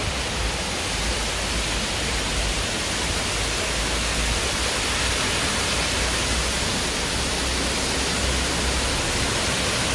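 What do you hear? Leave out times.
Rushing stream water.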